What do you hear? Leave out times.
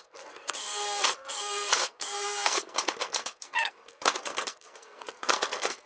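A cordless drill whines in short bursts as it drills holes through sheet-metal flashing, each burst stopping abruptly. Between the bursts a hand rivet gun clicks as it sets pop rivets along the seams.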